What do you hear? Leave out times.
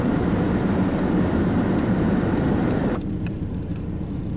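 Strong blizzard wind blowing across the microphone, a steady rushing noise.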